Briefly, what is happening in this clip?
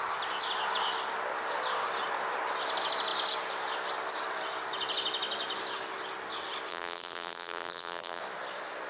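Small songbirds singing continuously in high twittering phrases and rapid trills, over a steady background of noise and a faint low hum.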